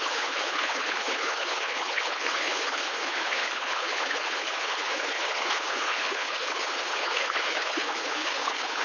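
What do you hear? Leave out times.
River water flowing over stones: a steady rush with faint trickles and a few small splashes, and no deep rumble.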